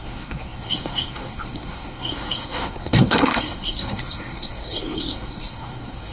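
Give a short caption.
Birds chirping in short trills, with a few sharp knocks.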